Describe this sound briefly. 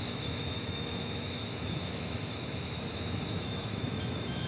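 Dump truck's diesel engine running steadily while its tipper body is raised to dump soil.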